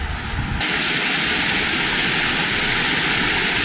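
A small forest creek's running water: a steady hiss that starts abruptly about a second in, after a faint low rumble.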